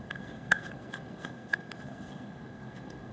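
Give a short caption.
Small metal scooter-carburetor parts and a hand tool clicking and tapping as the carburetor is taken apart.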